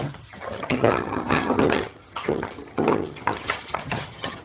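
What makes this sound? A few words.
door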